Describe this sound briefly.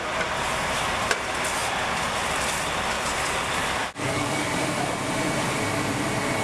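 Rail-mounted rotary snow-thrower car running: a steady engine and blower drone with a high whine, interrupted by two abrupt breaks.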